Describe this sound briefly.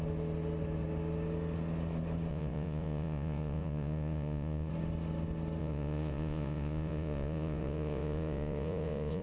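GT2 race car's engine running hard on track, heard from an onboard camera with wind and road noise.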